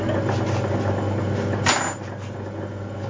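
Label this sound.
lathe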